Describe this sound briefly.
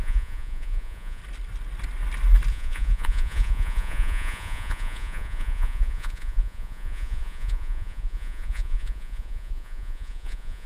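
Mountain bike descending a rough dirt trail at speed, heard from a helmet-mounted camera: wind buffeting the microphone in uneven low gusts, over a steady hiss of tyres rolling on dirt and roots, with a few sharp clacks from the bike over bumps.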